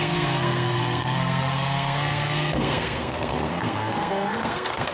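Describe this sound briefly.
A chainsaw running, its pitch dipping and rising as it works.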